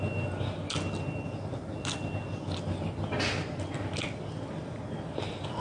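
Close-up crunching and chewing of vegetables from a broccoli and cauliflower mix, with a sharp crunch about once a second.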